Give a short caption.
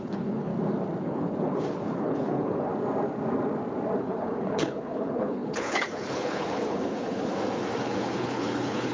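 Street noise.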